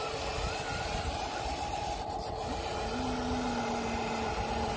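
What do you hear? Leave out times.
Electric motors and gearboxes of a Huina radio-controlled excavator whining in short spells as it digs, swings and loads a dump truck, over a steady mechanical hum.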